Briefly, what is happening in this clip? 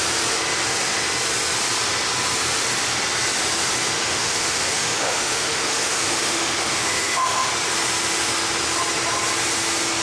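Handheld electric mold sprayer running steadily, its motor humming under a loud, even hiss as it sprays mold encapsulator out as a fine mist.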